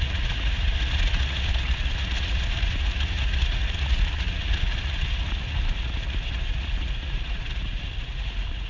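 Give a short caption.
Wind and road rush while riding a Yamaha SR400 motorcycle: a heavy low rumble with a hiss above it, slowly getting quieter.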